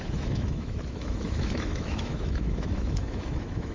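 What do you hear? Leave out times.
Mountain bike rolling downhill on a dirt singletrack: tyres running over dirt and leaves.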